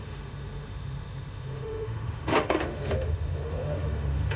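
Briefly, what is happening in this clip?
A 1/10-scale RC rock crawler with a hard plastic body shell clambering over rocks.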